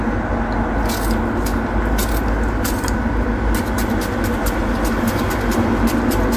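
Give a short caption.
Cucumber being cut into pieces in the hand with a knife: a quick, irregular run of short crisp clicks as the blade goes through, over a steady low hum.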